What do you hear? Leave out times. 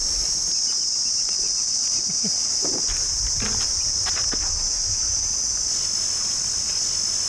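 A steady, high-pitched drone of insects, with a few soft knocks and taps from the aluminium pot being handled.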